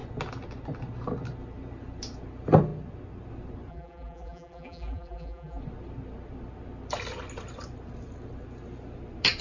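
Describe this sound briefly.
Apple cider vinegar poured from a small metal jigger into a glass measuring cup of water and vinegar, among knocks and clinks of the jigger and bottle being handled on the counter.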